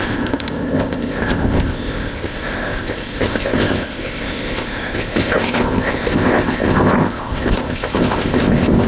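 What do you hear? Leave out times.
Mountain bike rolling over a rocky dirt trail: tyres crunching on dirt and stone.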